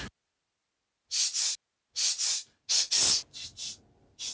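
A person making heavy, hissing breaths: five short breathy bursts without voice, about half a second apart, starting after a pause of about a second, the fourth the loudest.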